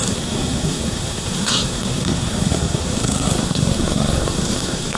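Tabby kitten purring steadily while being stroked, close to the microphone. A few brief clicks sound over the purr, the sharpest near the end.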